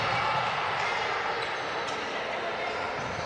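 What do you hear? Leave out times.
Echoing sports-hall ambience: indistinct voices of players and people around a volleyball court, with general bustle of movement on the court.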